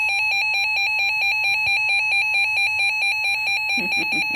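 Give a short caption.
Reecom weather alert radio's built-in alarm beeping at a Severe Thunderstorm Warning.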